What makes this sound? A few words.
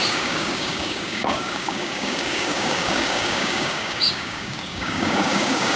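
waves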